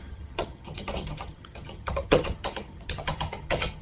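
Typing on a computer keyboard: an uneven run of short key clicks as a short name is typed in.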